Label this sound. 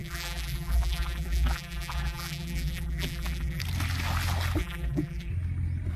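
pouring water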